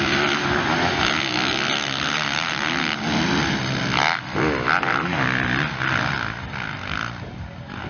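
Several motocross bikes racing on a dirt track, their engines revving up and down as the riders work the throttle. The sound is loudest in the first half and fades toward the end as the pack moves away.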